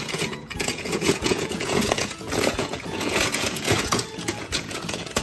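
Die-cast toy cars clattering and clinking against each other and a plastic storage bin as a hand rummages through the pile, a rapid irregular jumble of small metallic clicks.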